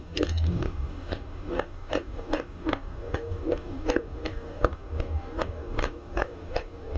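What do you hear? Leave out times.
Raw basmati rice grains crunched and chewed close to the microphone, in a steady, rapid run of sharp crunches.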